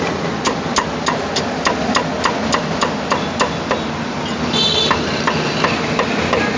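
Meat cleaver chopping roast meat on a thick round wooden chopping block: a steady run of sharp knocks, about three a second, starting about half a second in, over a steady background hum.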